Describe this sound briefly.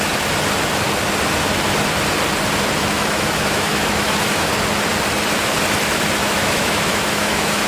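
Steady rush of air past the microphone in flight, an even wind noise with a steady low hum underneath.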